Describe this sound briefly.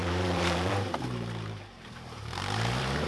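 Suzuki four-wheel drive's engine revving up and dropping back several times under load as it crawls up a loose rock climb, its pitch rising with each surge.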